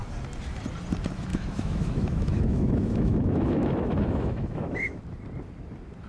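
Running footsteps thudding on grass close to the microphone, building up and then stopping about five seconds in, with a short high shout just after.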